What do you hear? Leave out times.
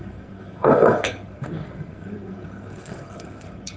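A whisk stirring flour into a wet mixture in a metal mixing bowl: it scrapes and clinks against the bowl's sides at irregular intervals.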